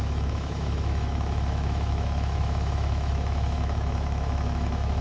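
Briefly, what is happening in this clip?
Dump truck engine idling with a steady low hum, heard from inside the cab.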